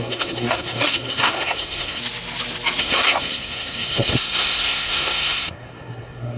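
Butter sizzling and crackling as it melts in a hot frying pan, over a steady low hum. The sizzle swells into a loud hiss about four and a half seconds in and cuts off suddenly a second later.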